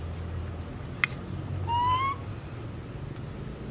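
A macaque gives one short, clear coo call about two seconds in, rising slightly in pitch. A single sharp click comes a little before it.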